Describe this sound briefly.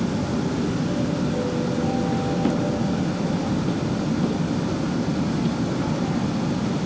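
Steady low hum and rumble of an MRT train car standing at an underground station platform with its doors open, its onboard equipment running.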